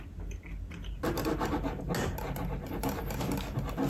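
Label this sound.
whisk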